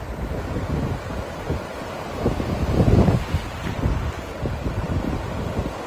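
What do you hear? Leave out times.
Ocean surf breaking and washing in over shallow water on a sandy beach.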